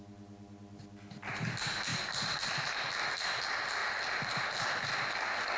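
An audience applauding: a steady spread of many hand claps that starts about a second in, after a brief quiet moment with a faint hum.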